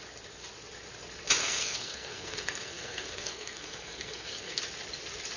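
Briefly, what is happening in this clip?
Aerosol can of foaming bike-chain cleaner spraying onto the chain and rear sprockets.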